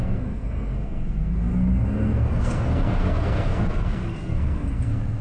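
City bus engine running under load as the bus pulls away and accelerates, its pitch climbing, dropping back about one and a half seconds in, then climbing again over a steady low rumble.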